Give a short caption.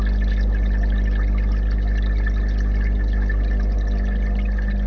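Muffled water sound heard through a submerged camera's waterproof housing in an aquarium: a continuous swishing, crackling wash over a steady low hum and a thin high whine.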